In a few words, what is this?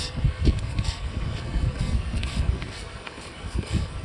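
honey bee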